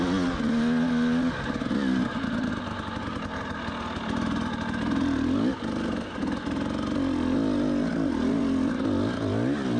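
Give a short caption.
FPV quadcopter motors and propellers whining.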